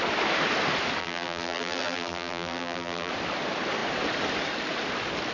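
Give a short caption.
Ocean surf breaking and surging over rocky shoreline: a continuous wash of white water that swells and eases as the waves come in.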